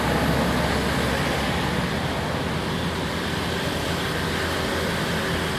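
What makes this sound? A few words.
vehicle engine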